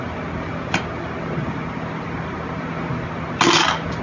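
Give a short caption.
Several short, sharp knocks and clatters of thrown objects landing.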